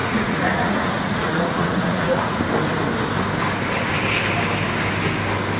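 Insects chirring steadily over a constant hiss.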